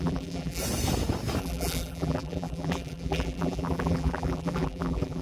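Passenger train running along the track, heard from a carriage's open window: a steady rumble of wheels on rail with a few sharp clacks.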